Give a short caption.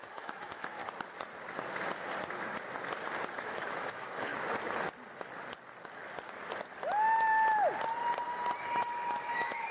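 Audience applauding steadily, a dense patter of many hands clapping.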